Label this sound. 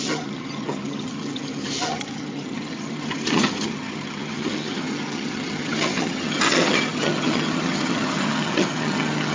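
garbage truck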